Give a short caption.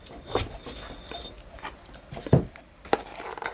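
Hands working at a small cardboard box to open it: sharp clicks and taps of long fingernails on the card, with scraping and light rustling in between.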